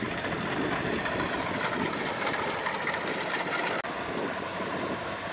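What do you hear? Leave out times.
Kubota DC70 rice combine harvester's diesel engine running under load while it cuts and threshes rice, with a steady machine drone and a rough, knocking clatter.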